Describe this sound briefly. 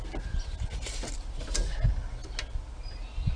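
Scattered light clicks and rubbing of metal as a tractor's brake pedal linkage adjuster is turned and handled by hand during a brake free-play adjustment, over a steady low rumble.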